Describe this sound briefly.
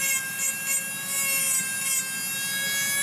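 Flexible-shaft rotary carving tool spinning a bit into wood: a high motor whine that wavers and dips in pitch as the bit is pressed into the work, over a gritty grinding of the bit in the wood.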